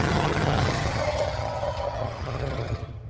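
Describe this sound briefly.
Soundtrack of a TV episode's cave scene.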